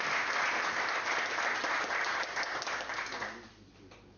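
Audience applauding steadily, stopping fairly abruptly about three and a half seconds in, followed by a few faint scattered taps.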